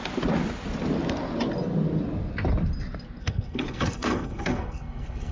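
A bunch of keys jangling in the hand while walking on concrete: a run of short, irregular clicks and light knocks.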